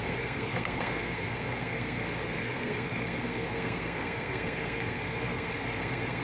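Steady hiss of shrimp simmering in their juices in a pan, mixed with the steady noise of a ceiling fan. A spatula clicks against the pan about half a second in and again near the end.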